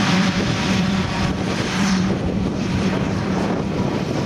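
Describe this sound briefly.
John Deere 7450 self-propelled forage harvester chopping maize, with a John Deere 7930 tractor and trailer running alongside: a steady engine drone with a constant low hum.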